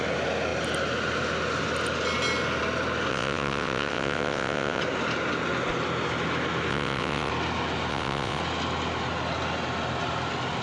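Tractor-driven threshing machine running steadily as dried canola (mustard) stalks are fed into it for threshing: a loud, continuous mechanical drone with the tractor's engine running under it.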